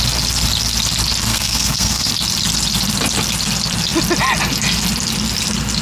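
Sauce-marinated pork belly sizzling and spitting in a hot pan: a dense, steady crackle of fine pops.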